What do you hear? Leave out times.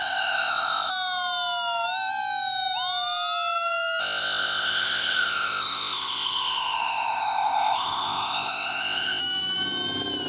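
Steady street noise.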